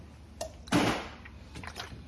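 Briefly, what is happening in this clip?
A few scattered knocks and thumps.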